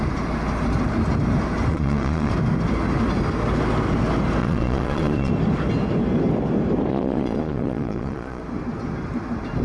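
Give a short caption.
Passenger train rolling slowly past at close range, with wheels clicking over the rail joints and squealing on the rails.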